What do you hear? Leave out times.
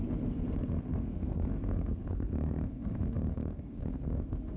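Wind buffeting and road rumble on the microphone of a bike-mounted GoPro Hero Session rolling at race speed, with frequent small knocks and rattles from the bike over the road surface.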